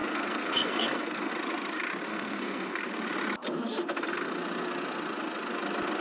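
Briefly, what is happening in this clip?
Steady engine running noise, like a small tractor engine idling, for a miniature toy tractor pulling a loaded trolley.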